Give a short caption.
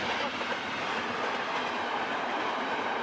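Locomotive-hauled passenger train passing close by at speed: a steady loud rush of wheels on rails.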